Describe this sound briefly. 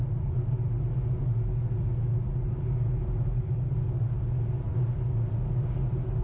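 Loud, steady rumble of wind buffeting a bike-mounted camera's microphone, mixed with the tyre and road noise of a road bicycle riding at speed.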